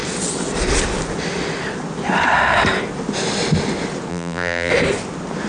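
A man breathing out heavily twice, long breathy sighs about two and a half seconds apart, with a few faint clicks between them.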